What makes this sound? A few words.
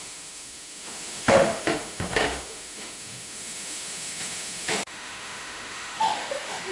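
knife chopping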